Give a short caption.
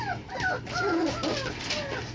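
Corgi puppies whimpering: many short, high cries sliding up and down.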